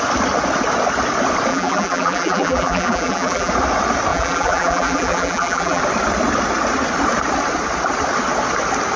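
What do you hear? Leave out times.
Small river stream spilling over a rock cascade into a pool: a steady rush of running water.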